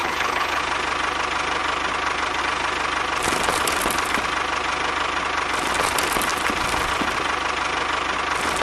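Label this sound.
engine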